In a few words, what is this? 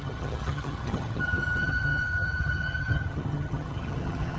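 horn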